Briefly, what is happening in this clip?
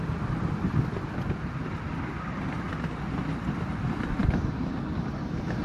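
7¼-inch gauge miniature railway train in motion: the wheels rolling and rattling over the rails, heard from a riding carriage.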